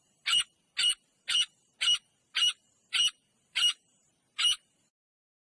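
Male grey francolin calling: a series of nine short, sharp, high-pitched calls at an even pace of about two a second, stopping about four and a half seconds in.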